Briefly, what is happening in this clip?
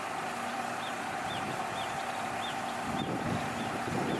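International DT466 diesel engine of a 2009 Sterling L9500 dump truck running steadily, with a steady whine over the engine note.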